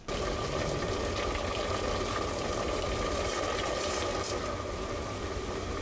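Water boiling in a stainless steel pasta pot on a gas stove, a steady bubbling that starts suddenly about a quarter second in, with a few light clinks in the middle.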